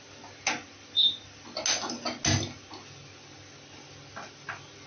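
Metal cookware clanking as a kadai and utensils are handled: a quick cluster of sharp knocks and clatters, one with a short ringing ping, then two light taps a couple of seconds later.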